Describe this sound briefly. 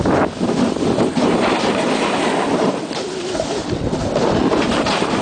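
Snowboard sliding and turning through deep powder snow: a loud, continuous rushing hiss that swells and fades with each turn, with scraping streaks, mixed with wind on the camera microphone.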